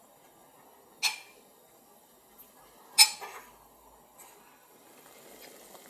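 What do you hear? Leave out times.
A few sharp clinks of a metal ladle against a ceramic pot.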